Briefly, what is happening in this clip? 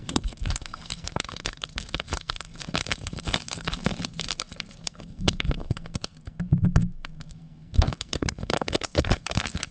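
Foil sachet crinkling and crackling continuously as hands squeeze and shake it over a cup of cereal.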